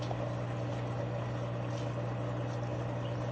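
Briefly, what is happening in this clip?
Steady low electrical hum of aquarium equipment, even and unchanging throughout.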